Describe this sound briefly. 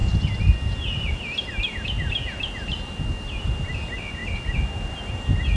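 Several songbirds chirping and trilling.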